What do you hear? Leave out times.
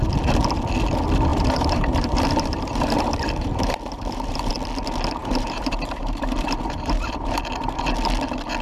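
Mountain bike rolling fast over a dirt forest trail, heard from a camera on the rider or bike: steady wind noise and tyre rumble with rattles and knocks over bumps.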